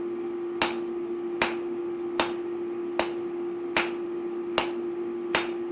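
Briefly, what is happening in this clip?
Hand hammer blows on a red-hot knife blank laid over the edge of the anvil, setting the ricasso and plunge line of a bowie blade.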